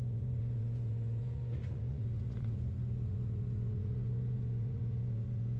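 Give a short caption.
Amphibious excavator's diesel engine running steadily with a deep, even drone, with an occasional faint knock.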